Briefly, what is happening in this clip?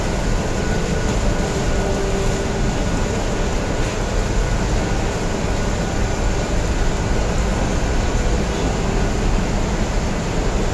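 Steady background noise of a room.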